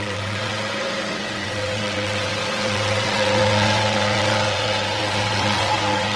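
Bad Boy zero-turn mower's diesel engine running steadily at full throttle while the mower drives.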